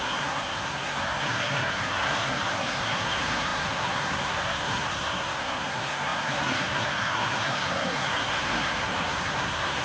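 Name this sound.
background noise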